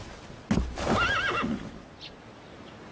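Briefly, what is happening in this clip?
A few sharp knocks.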